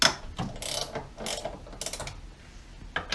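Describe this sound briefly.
Hand socket ratchet clicking in short runs as the cowl bolts are turned out, mixed with scattered knocks and clicks of tools against the car's plastic trim.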